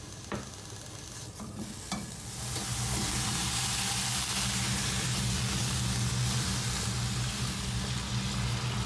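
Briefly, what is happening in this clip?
Pork pieces sizzling in a hot frying pan.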